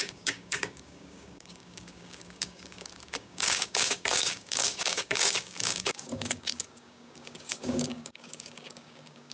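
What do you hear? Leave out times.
Hands kneading slime: poking and pressing a clear glitter slime gives sparse sticky clicks and pops.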